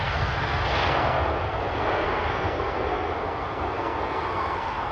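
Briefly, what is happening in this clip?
Jet airliner engines running loudly through a landing: a Ryanair Boeing 737 MAX with CFM LEAP-1B turbofans touching down and rolling out, the noise swelling and easing.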